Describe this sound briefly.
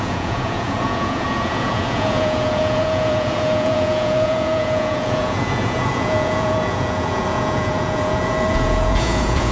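Steady rush of air over a DG-300 glider's canopy in flight, heard inside the cockpit. Faint high tones come and go and waver slightly in pitch.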